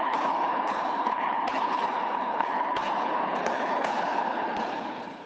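A racquetball being hit around an enclosed court: about ten sharp, irregularly spaced smacks of the ball off the racquet, walls and floor. A steady hiss runs under them and fades out near the end.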